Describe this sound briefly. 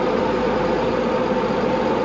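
Armored military vehicle's engine running as it drives, heard from on top of the hull: a steady drone with a constant hum.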